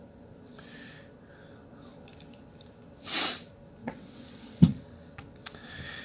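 A person breathing through the nose close by, with one sharp sniff about three seconds in, while paracord is handled on the jig. The handling gives a few small clicks and one sharp knock about four and a half seconds in, the loudest sound.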